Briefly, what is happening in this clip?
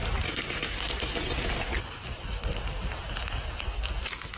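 A tuna-can stove's flames crackling and spitting under a metal mug of water, with irregular sharp clicks throughout.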